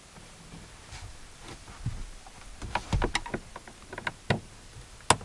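Small clicks and knocks of hands working on a wall-mounted solar charge controller and its wiring, scattered unevenly through the second half, with the sharpest click about four and a half seconds in.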